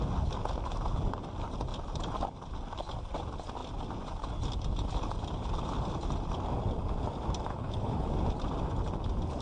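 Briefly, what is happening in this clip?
Mountain bike ridden fast down a rough dirt forest trail: a continuous rumble of tyres over loose dirt and stones, with the chain and frame rattling and many small clicks and knocks.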